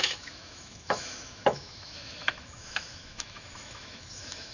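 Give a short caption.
Scattered light clicks and taps of metal plumbing fittings and an old outdoor spigot being handled and fitted by hand.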